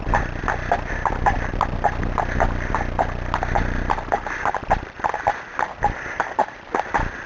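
Friesian horse's hooves clip-clopping on a tarmac lane at a fast trot, a quick, even rhythm of hoof strikes.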